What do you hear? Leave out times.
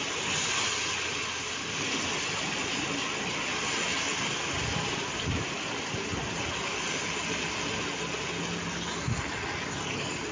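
Hot oil sizzling and mustard seeds crackling in an aluminium cooking pot.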